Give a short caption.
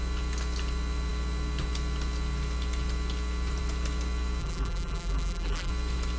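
Steady low electrical mains hum, with a few faint keyboard key clicks.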